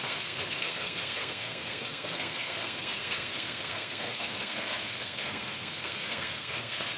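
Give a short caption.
Heavy rain mixed with hail pelting down onto a concrete yard: a loud, steady hiss that does not let up.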